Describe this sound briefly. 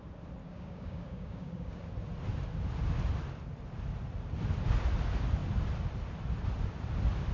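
Wind blowing across the microphone over the wash of river water, rising and falling in gusts.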